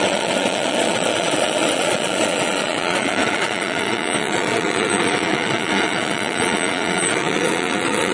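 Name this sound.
camp stove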